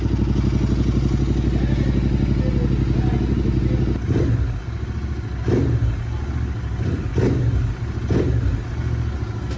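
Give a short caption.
Royal Enfield Continental GT 650's 648 cc parallel-twin engine idling steadily through newly fitted aftermarket Guru Sewak silencers, with a deep bass note.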